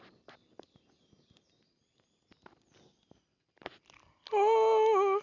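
Small twig-and-leaf campfire crackling faintly with scattered pops, with faint bird chirps. About four and a half seconds in, a person's voice holds a loud, wavering note for about a second.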